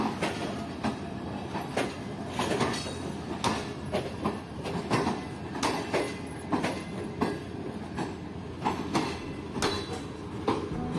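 Tezgam Express passenger coaches rolling past on departure, their wheels clacking over the rail joints in a steady repeating rhythm.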